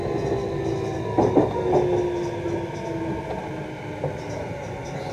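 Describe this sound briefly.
Electric commuter train heard from on board, braking into a station: the traction motors whine in several tones that slide steadily down in pitch as it slows. Under it, the running rumble fades.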